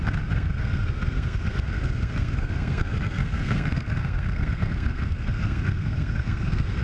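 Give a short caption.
Riding sound of a KTM adventure motorcycle's V-twin engine under a heavy wind rumble on the camera.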